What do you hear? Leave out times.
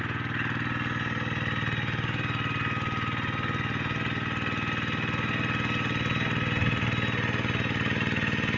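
Hand tractor's single-cylinder diesel engine running steadily while pulling a plow.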